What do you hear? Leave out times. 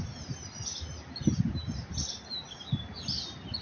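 Songbirds chirping and twittering throughout, in many short, high calls.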